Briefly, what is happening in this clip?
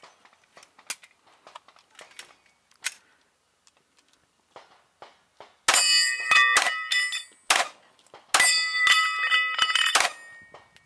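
Pistol shots at a steel star target, the struck steel plates ringing with a clang after each hit.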